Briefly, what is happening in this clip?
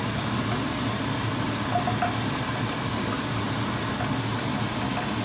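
Steady, even background hiss and hum.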